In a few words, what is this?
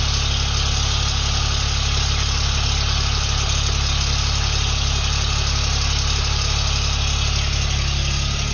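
car engine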